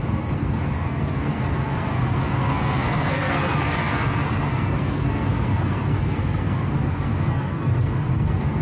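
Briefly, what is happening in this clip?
Steady low engine and road noise from inside a car driving through town traffic.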